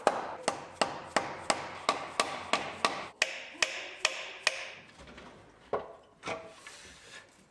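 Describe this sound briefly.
Hand ratchet wrench clicking in quick back-and-forth strokes as intake manifold bolts are loosened on a V8 engine.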